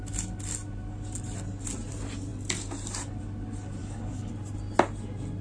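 Soft scraping and dabbing of a paintbrush being dipped in a small cup of varnish and wiped on the cup's rim, with one sharp tap about four and a half seconds in, over a faint low hum.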